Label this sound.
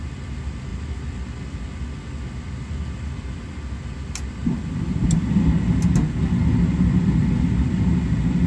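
furnace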